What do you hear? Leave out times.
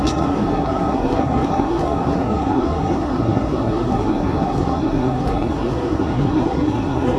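Steady cabin noise of an Airbus A320-family airliner climbing after takeoff: the drone of its jet engines and rushing air.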